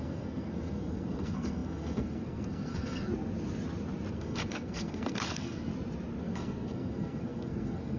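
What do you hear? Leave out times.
Steady supermarket background noise with scattered clicks and crackles of plastic produce packaging being handled.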